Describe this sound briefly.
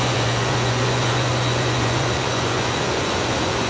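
Steady low machinery hum with a thin, faint high whine above it, unchanging throughout.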